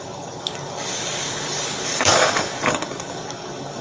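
A hand-held lighter clicking twice, about two and three seconds in, with a brief rough scrape after the first click, while a smouldering wooden cleansing stick is being lit.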